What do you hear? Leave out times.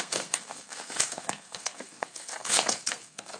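Brown kraft-paper mailing envelope being handled and pulled open by hand: a dense, continuous run of paper crackles and rustles.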